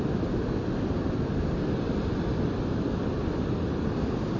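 Steady low noise of ocean surf breaking on a rocky shore, with wind buffeting the microphone.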